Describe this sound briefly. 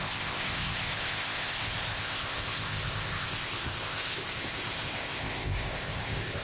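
Water of a pondless waterfall splashing out of black spillway pots and running down a rocky stream bed, a steady rushing and trickling.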